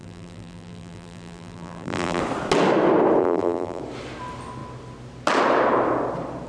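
A pitched baseball popping into a catcher's mitt: a rush of noise, then one very loud, sharp crack that echoes and dies away slowly in the indoor facility. A second sharp smack with the same long echo comes about three seconds later.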